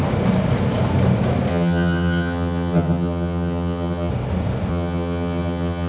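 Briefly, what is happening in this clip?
Forging machine running in a workshop as it works the red-hot end of a large superheater tube, a loud steady mechanical din with a heavy low hum.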